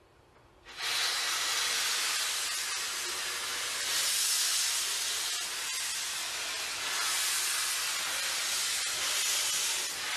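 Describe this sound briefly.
Steam locomotive C11 325 venting steam from its cylinder drain cocks.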